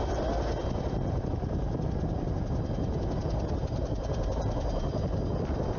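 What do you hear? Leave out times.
Helicopter rotor and turbine noise heard from inside the cabin with the side door open: a loud, steady rumble with rushing air.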